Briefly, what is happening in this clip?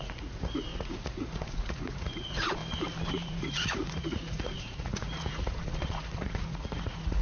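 Hoofbeats of a Gypsy horse cantering loose on sand, a string of soft irregular thuds, with a few short breathy rushes of noise now and then.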